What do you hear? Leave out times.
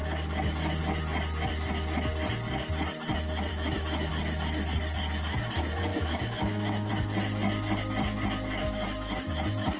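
A chisel blade rubbed back and forth on a small wet whetstone, making a continuous scraping grind of steel on stone as the edge is sharpened.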